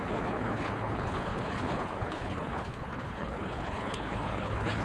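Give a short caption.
Steady road traffic noise from cars passing on the adjacent road.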